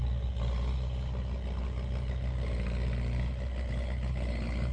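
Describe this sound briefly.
Heavy earthmoving vehicle's diesel engine running steadily.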